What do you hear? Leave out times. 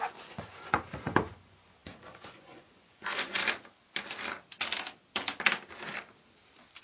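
Irregular clicks, taps and rustles of materials being handled, about a dozen in bursts with short gaps between.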